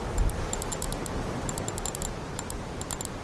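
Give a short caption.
Computer keyboard typing: irregular runs of quick key clicks.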